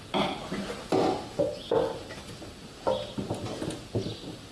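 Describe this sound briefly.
A string of about seven sharp metallic knocks and clunks, some with a short ring. They come from the motorcycle frame and engine being shifted and handled to bring the mounting holes into line.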